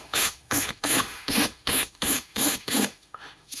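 Fine-grit sandpaper rubbed by hand in quick back-and-forth strokes over a teju lizard-skin cowboy boot, about three strokes a second. The strokes stop about three seconds in. The sanding lifts the darkened surface of the sanded-black finish back to its original colour.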